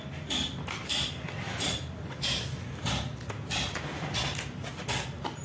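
A thermal paste syringe being packed back into its plastic blister pack: a string of light plastic clicks and crinkles, about two a second.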